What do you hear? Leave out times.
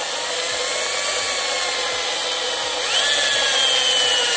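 Electric drill boring out a rivet in a mixer grinder motor's aluminium end bracket, the bit cutting into the metal with a steady whine.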